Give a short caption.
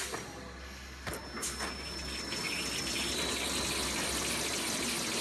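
Toilet-paper rewinding machine running steadily with a high whine over its mechanical clatter.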